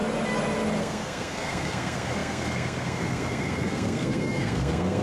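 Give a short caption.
Range Rover Sport with a custom exhaust being revved hard, its engine pitch swinging up and down in repeated blips.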